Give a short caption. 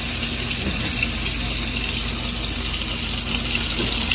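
Hot oil sizzling steadily as a pambazo, a bolillo dipped in red guajillo chile sauce, fries in a nonstick pan.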